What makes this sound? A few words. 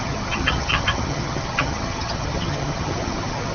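computer keyboard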